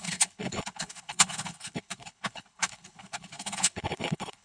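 Light, irregular metallic clicks and scrapes as a tool works at the tin-plated metal shield cover on a TV main board to pry it off; the clicking stops about four seconds in.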